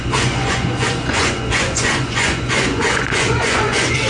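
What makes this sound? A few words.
fish scaling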